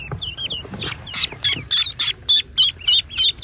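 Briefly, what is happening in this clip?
Newly hatched ducklings peeping: fast runs of short, high notes that swell in three louder spells. A few brief knocks come in between.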